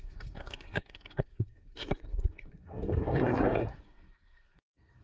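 Water gurgling and sloshing around a camera moving through the sea, with a few sharp clicks, then a loud rush of splashing water for about a second, about three seconds in.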